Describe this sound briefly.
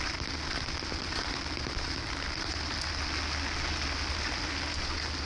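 Steady rain falling, with many irregular sharp taps of drops landing close by.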